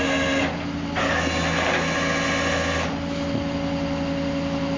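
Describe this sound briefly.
Flatbed tow truck running its bed hydraulics and winch, a steady mechanical whine over the truck's engine hum.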